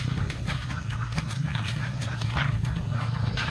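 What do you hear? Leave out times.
A dog panting in quick, irregular breaths over a steady low hum.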